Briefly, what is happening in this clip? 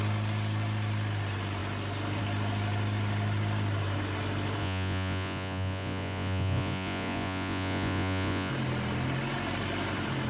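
Long-tail boat engine running steadily under way, its pitch dipping and picking up again a few times, over the hiss of water.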